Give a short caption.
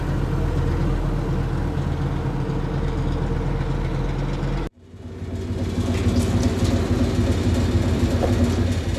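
Steady drone of a river ferry's engine heard from on board.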